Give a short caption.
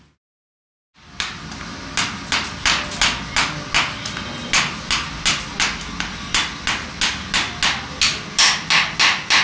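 Steady hammering.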